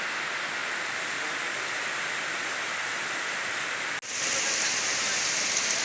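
Steady rushing of a cold lahar, a fast flood of volcanic mud, ash and rocks, mixed with the hiss of heavy rain. It cuts out for an instant a little past halfway and comes back louder and hissier.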